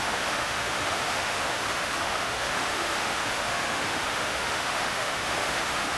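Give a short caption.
Muddy floodwater rushing steadily, a continuous noise of fast-moving water.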